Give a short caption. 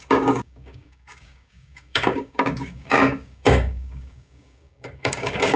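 Socket ratchet wrench clicking in short repeated bursts, as the nuts on stainless steel keel bolts are tightened down through a fiberglass hull.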